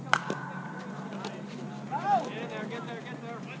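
A softball bat hitting a pitched ball: one sharp crack about a third of a second in, with a short ringing ping after it. Players shout a couple of seconds later, and there is a call of "Three!" near the end.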